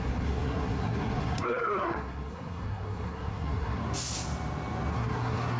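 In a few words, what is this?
fire engine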